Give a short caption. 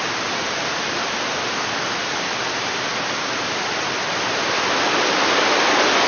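Rushing mountain stream.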